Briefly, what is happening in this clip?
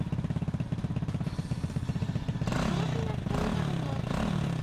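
Air-cooled single-cylinder four-stroke engine of a Thai Honda Cub 100EX, swapped into a Honda Little Cub, running steadily just after being built up. The valve train is quiet: the new engine's tappet noise is no problem.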